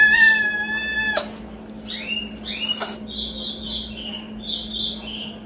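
Young feral kitten meowing: one long meow of nearly two seconds, then two short meows that rise in pitch.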